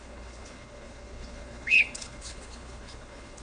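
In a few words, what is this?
budgie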